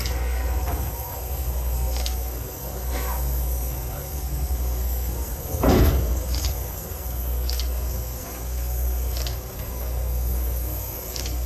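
Steam locomotive and turntable machinery working: a low pulsing that swells about every second and a half, with a short click near most beats. One loud clank comes about five and a half seconds in.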